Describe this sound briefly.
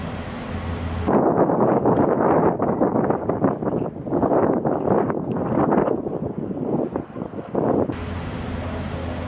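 A steady low rumbling noise.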